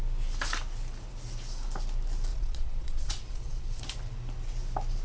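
Pages of a glossy photo book being turned by hand: a handful of short paper swishes and soft taps, the clearest about a second in, over a steady low hum.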